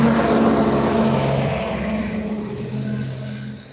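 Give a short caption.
Road traffic passing one vehicle at a time.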